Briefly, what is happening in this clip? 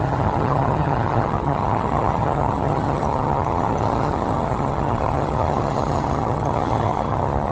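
A flock of birds calling.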